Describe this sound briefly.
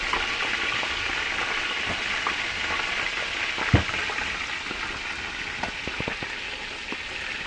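Whole mojarras (tilapia) frying in hot oil in a steel pot.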